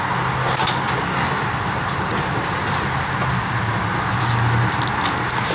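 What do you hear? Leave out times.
The 1965 Mustang's K-code 289 High Performance V8 idling steadily.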